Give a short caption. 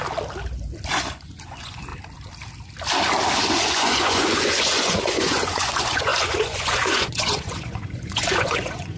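Shallow pond water splashing and sloshing around a wading boy's legs and a bamboo polo plunge-basket fish trap: a string of separate splashes.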